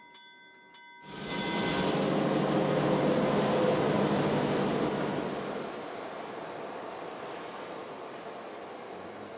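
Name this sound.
locomotive bell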